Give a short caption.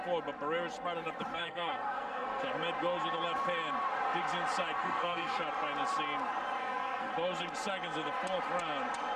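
Boxing arena crowd during a round: many voices shouting and calling over one another at a steady level.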